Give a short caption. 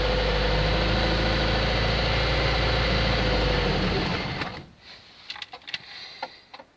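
A car engine being cold-started in severe frost.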